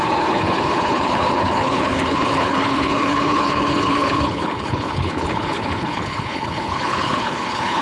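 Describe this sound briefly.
Sur-Ron X electric dirt bike riding along, its motor and drivetrain giving a steady whine whose pitch wavers with speed, over wind and tyre noise.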